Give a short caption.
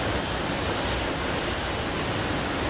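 Tank wagons of a long freight train rolling past.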